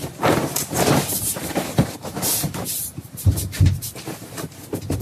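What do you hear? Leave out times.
Floral cotton duvet and pillow being shaken out and smoothed over a bed: irregular rustling of fabric with a few soft thumps.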